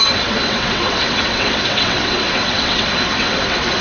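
Steady sizzle of fish frying in a pan, with one sharp clink of a metal spoon against a small glass bowl about a third of half a second in.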